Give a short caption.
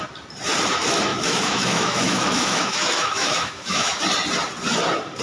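Quick back-and-forth rubbing strokes of a hand-held polishing applicator on a wooden door, working polish into the wood.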